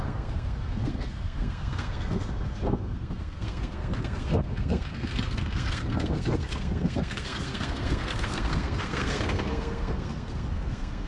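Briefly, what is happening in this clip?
Outdoor street ambience.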